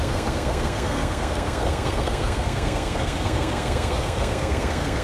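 Steady rush of river water flowing through shallows around a hand holding a catfish, with a few faint ticks.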